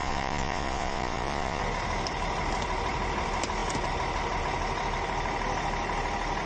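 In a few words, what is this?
vehicle engine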